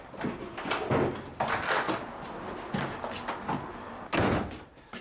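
A wooden door being knocked and banged: a run of separate thuds and knocks of varying strength, the loudest thump about four and a half seconds in.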